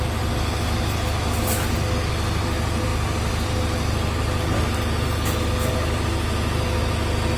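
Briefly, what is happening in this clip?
Steady low machine drone with an even hiss at a TIG welding job on steel pipe, with a few faint ticks.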